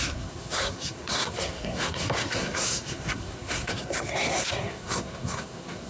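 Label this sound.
marker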